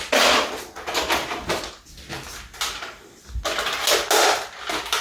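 Nerf foam-dart blaster being handled: two short sharp mechanical sounds, about half a second and four seconds in, with quieter clicks and rustling between.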